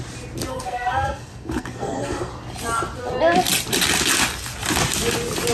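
Wrapping paper crinkling and tearing as a present is unwrapped by hand, in short rustles that are strongest about four and five seconds in, with soft, quiet voices now and then.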